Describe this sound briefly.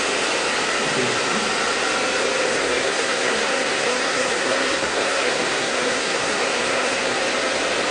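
Handheld electric hair dryer blowing steadily, a rush of air with a steady hum underneath.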